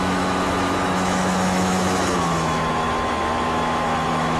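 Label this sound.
model aircraft motor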